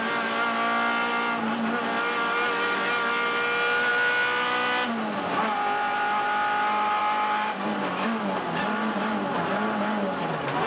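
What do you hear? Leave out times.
Renault Clio Sport's engine driven hard, heard from inside the cabin.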